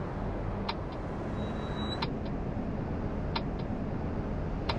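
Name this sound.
ticking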